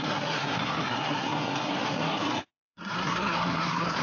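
Electric countertop blender running at full speed, grinding tomatoes, onions, garlic, ginger and green chillies with a little water into a wet paste. It is a steady motor whine with a low hum. It cuts out abruptly a little over halfway through, then runs on again a moment later.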